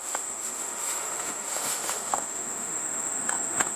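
Insects drone in one steady high-pitched note, with a few faint clicks.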